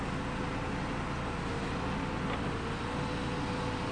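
Electric sunblind of a Nissan Qashqai+2's panoramic glass roof sliding closed. Its motor whirrs steadily over a low rumble.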